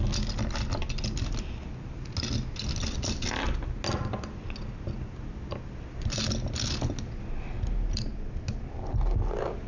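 Loose plastic pieces of a disassembled YuXin Little Magic 3x3 speed cube clicking and clattering against each other as they are sorted by hand, with louder bursts of clatter about three and seven seconds in.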